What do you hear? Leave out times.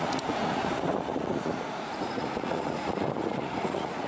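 Heavy trucks driving slowly past: the Western Star semi-tractor and a military truck, their diesel engines giving a continuous loud rumble and roar.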